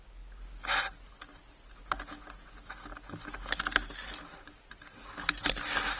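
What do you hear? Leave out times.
Intermittent rustling and scraping close to the microphone.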